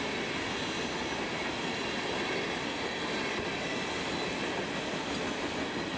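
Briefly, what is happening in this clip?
Freight train's tank cars rolling past, steel wheels clattering on the rails.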